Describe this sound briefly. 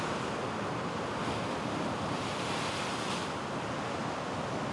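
Heavy ocean surf breaking against and washing over a sandstone rock shelf: a continuous rush of whitewater.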